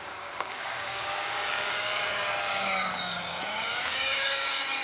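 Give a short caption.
Electric motor and propeller of a Super Bandit depron foam RC park jet in flight.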